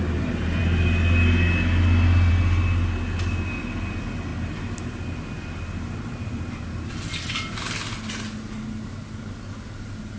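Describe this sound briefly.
A canary bathing in a shallow bowl of water, with three short bursts of splashing.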